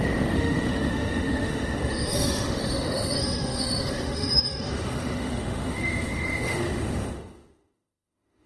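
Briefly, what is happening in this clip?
CAF metro train slowing as it runs into a station.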